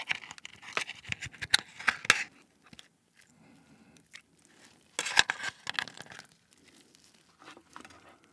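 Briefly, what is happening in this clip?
Chopsticks scraping the roe and innards out of a soy-marinated raw crab's top shell onto rice: a run of wet squishing and sharp clicks of chopsticks against the shell, close to the microphone.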